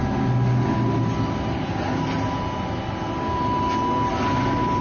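Steady low machinery hum with no punching strokes. A thin, steady high whine comes in about two seconds in, with a few faint clicks.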